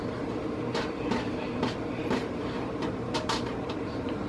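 Steady low background hum with a handful of short, light clicks and knocks scattered through it.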